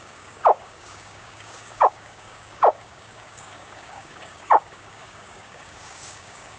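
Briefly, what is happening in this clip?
Insects buzzing steadily at a high pitch.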